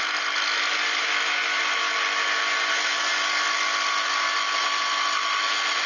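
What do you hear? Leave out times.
Axminster Workshop AW405FS scroll saw running steadily, its reciprocating blade cutting a circle out of plywood.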